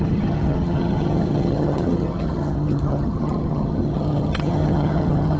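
Electric bow-mounted trolling motor running with a steady hum, over wind and water noise on the microphone, with one sharp click late on.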